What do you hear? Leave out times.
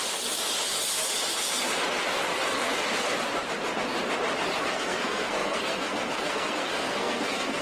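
Vintage steam-hauled metre-gauge train running, heard from an open carriage: steady wheel clatter and rumble on the track.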